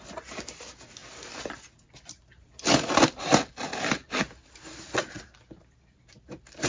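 Packaging being handled, rustling and crinkling in uneven bursts with light clicks and knocks, loudest about halfway through.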